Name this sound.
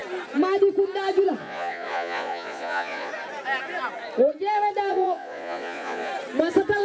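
chanting voice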